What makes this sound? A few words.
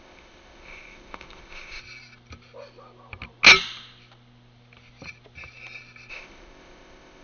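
gunshot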